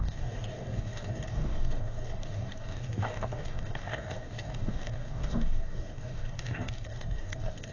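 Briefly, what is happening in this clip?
Underwater sound through a waterproof camera housing: a steady, muffled hiss with a faint constant hum.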